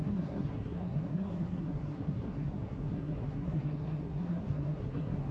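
Steady low hum of airport terminal background noise at the gate window, with indistinct voices mixed in.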